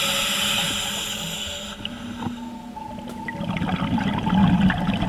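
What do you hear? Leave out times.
Scuba diver breathing through a regulator underwater: a long hissing inhale.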